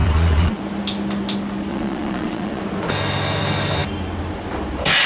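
Chamber vacuum sealer: a low steady hum with a few light clicks, then near the end its vacuum pump starts with a sudden loud rushing noise as it draws the air out of the chamber holding the food bags.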